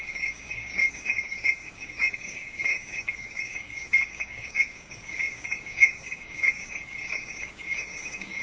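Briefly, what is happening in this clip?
Pieces of selenite crystal handled, tapped and rubbed together close up, making many small irregular clicks and scrapes. A continuous high-pitched tone runs under them throughout.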